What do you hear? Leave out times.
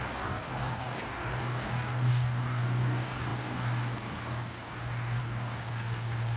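Prosciutto-wrapped pork loin sizzling over hot charcoal on a hibachi: a steady hiss with small crackles from fat dripping onto the coals.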